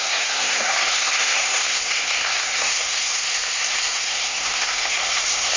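Chopped onions, tomatoes and coriander leaves sizzling in hot oil in a kadai, a steady frying hiss with a few small crackles.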